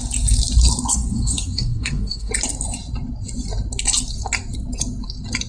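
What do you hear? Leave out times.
A person chewing and biting food close to the microphone: crisp, crackly mouth sounds that come in clusters, with quieter spells in between.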